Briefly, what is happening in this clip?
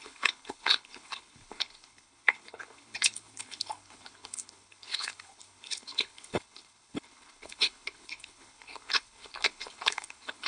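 Close-miked chewing of firm block cheese: wet mouth sounds with an irregular patter of sharp clicks and smacks.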